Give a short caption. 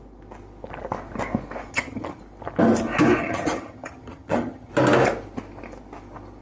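Close-up mouth sounds after a drink of pickle brine: clusters of wet clicks and smacks.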